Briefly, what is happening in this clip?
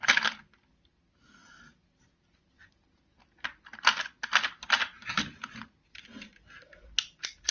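Lego 4x4 piston vacuum engine running slowly and unevenly, its plastic parts clattering in rapid irregular clicks and clacks.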